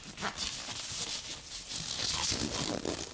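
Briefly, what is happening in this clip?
Handling noise of fingers working a red rubber O-ring onto a small glass cylinder: a dry, rustling scrape with scattered small clicks.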